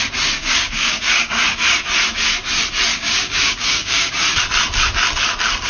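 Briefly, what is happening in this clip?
Garnet sandpaper rubbed by hand back and forth along a wooden strip.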